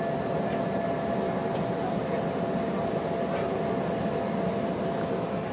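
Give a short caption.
Cessna 208B Caravan's Pratt & Whitney PT6A turboprop engine and propeller running at low taxi power, heard inside the cockpit as a steady drone with a faint turbine whine that shifts slightly in pitch now and then.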